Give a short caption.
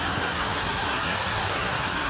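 RS-25 liquid-hydrogen/liquid-oxygen rocket engine firing steadily during a static test: a continuous, even rush of noise that does not change.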